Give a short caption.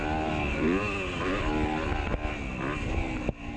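Motocross dirt bike engine being ridden hard, heard close up from the rider's chest. It revs up and falls back over and over as the throttle is opened and closed and the gears change, with a few brief dips where the throttle is shut off.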